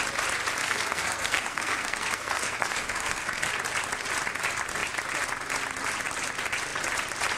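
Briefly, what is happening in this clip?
Audience applauding steadily: many hands clapping in a dense, even spatter with no letup.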